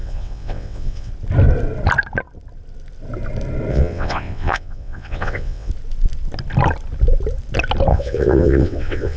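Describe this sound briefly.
Underwater sound through a diving camera's housing: water rushing and gurgling in swells, with scattered sharp clicks and several louder knocks from the diver's movement and from handling the speared hogfish and spear.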